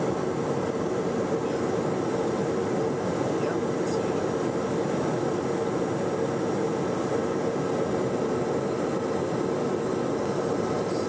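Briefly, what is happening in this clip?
Steady cabin noise inside an Eclipse 500 very light jet in flight: airflow over the airframe and the hum of its twin Pratt & Whitney Canada PW610F turbofans.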